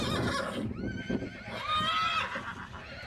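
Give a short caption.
Arabian horse whinnying.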